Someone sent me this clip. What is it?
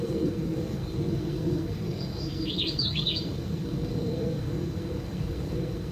Soundscapes > Other
Morning ambience with birds, insects, gentle wind and plane. Recorded with iPhone 14 internal microphone in Sailung, Dolkha, Nepal.